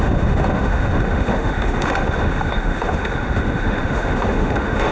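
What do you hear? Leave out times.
Cyclocross bike ridden hard over a dirt path and bumpy grass, heard through a camera mounted on the frame's seat stay: a steady rattle and crunch of knobby tyres, chain and frame.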